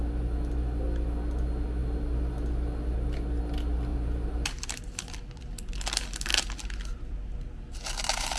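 A steady low hum for about five seconds, then wrapping being crinkled and torn in short bursts of rustling and crackling.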